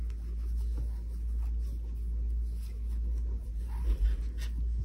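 Soft rustling and rubbing of yarn between fingers as a double knot is tied in black yarn on a crocheted amigurumi head, over a steady low hum.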